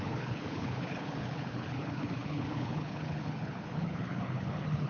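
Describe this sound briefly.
Steady road traffic: the engines of passing vehicles running in a continuous roar.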